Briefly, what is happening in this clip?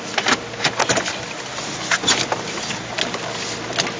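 Inside the cabin of a 2003 Nissan Altima 2.5 SE, the 2.5-litre four-cylinder engine runs low and steady under a scatter of irregular sharp clicks and knocks.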